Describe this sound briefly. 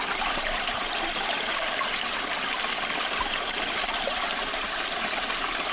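Forest ambience of insect and bird chirps.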